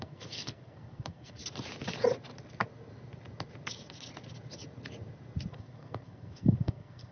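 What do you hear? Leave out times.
Pages of a glossy photobook being turned one after another: paper rustles and soft flaps at irregular intervals, with a few longer swishing page turns.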